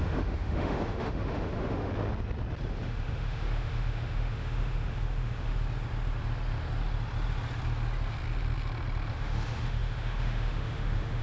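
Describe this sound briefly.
Steady wind rush and rumble on a helmet camera's microphone from a sportbike being ridden through traffic.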